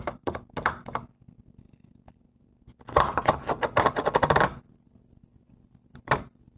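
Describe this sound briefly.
Sticky homemade glue-and-contact-solution slime being pulled and scraped off a plastic spoon by hand: short bursts of wet clicking and crackling.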